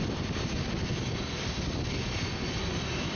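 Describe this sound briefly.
BNSF grain train of covered hopper cars rolling past at steady speed: a continuous rumble of steel wheels on rail with clacking over the joints, and a thin high wheel squeal coming and going.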